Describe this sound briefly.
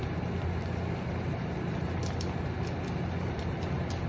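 Wooden chopsticks clicking and scraping lightly against a frying pan now and then while loosening a block of instant noodles in water, over a steady low hum.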